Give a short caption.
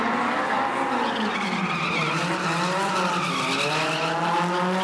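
Drift cars sliding in tandem, engines revving up and down continuously as the throttle is worked, with tyres skidding and squealing.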